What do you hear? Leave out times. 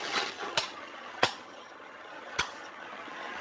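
Oxyacetylene torch flame hissing steadily as it burns into an old computer.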